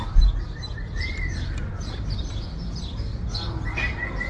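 Swallows twittering, a steady run of short high chirps with a few longer whistled notes. A single dull thump sounds about half a second in.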